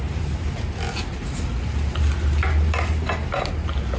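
Handling noise from a rifle barrel and action: several light clicks and taps in the second half as the parts are picked up and lined up, over a steady low hum.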